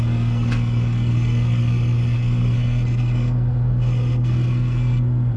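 Steady static hiss from the wireless backup-camera monitor's speaker, which is wind noise picked up by the camera, over the steady drone of the pickup's engine in the cab. Near the end the engine note steps down in pitch.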